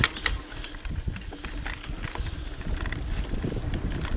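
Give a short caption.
Mountain bike rolling along a dirt singletrack trail: tyre noise with scattered knocks and rattles from the bike over bumps.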